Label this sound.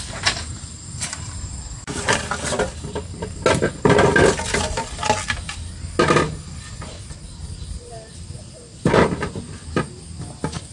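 knocking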